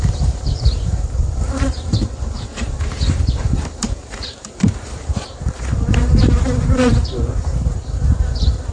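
Swarm of honey bees buzzing around an opened hive as brood frames are handled, the buzz swelling and fading as bees pass close. A sharp knock just before four and a half seconds in is the loudest moment.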